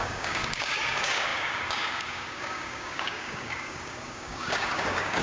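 Hockey play: scattered sharp knocks and taps of sticks and puck over a steady noisy background.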